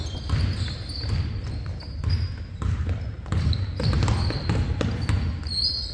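Basketball game: the ball bouncing on the court, sneakers squeaking, and a background of crowd voices.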